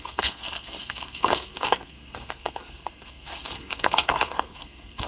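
Desk handling sounds from a stuffed leather traveler's notebook with small metal charms: scattered clicks, light clinks and rustling, with one sharper knock about a second in.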